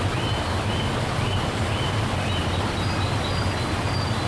Grigno TN, Italia - Biotopo di Fontanazzo
suoni dall'area protetta dell'ansa del fiume
Grigno TN, Italy